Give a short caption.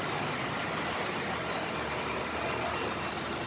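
Steady background rumble of road traffic, an even noise without distinct events.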